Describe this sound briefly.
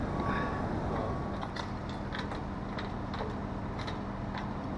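Metal sailboat rigging, wire shrouds and their fittings, clinking and tapping against the mast as it is handled.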